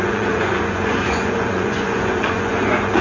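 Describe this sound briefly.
Atlas SH500 dough roller's electric motor running with a steady hum while dough is rolled through it, with a few short knocks.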